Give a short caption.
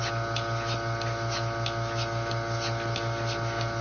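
Surge bucket milker running: a steady electric hum from the vacuum system with fast, regular clicking of the pulsator.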